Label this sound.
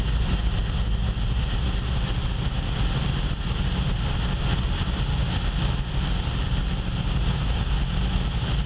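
freight train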